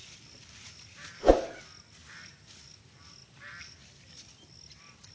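Hands rustling long grass while covering a bamboo fish trap, with one short, loud sound about one and a half seconds in.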